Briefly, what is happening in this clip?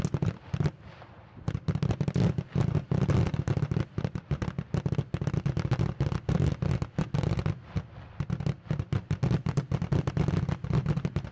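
Daytime fireworks barrage: a dense, rapid, continuous string of loud bangs from many shells bursting in white smoke.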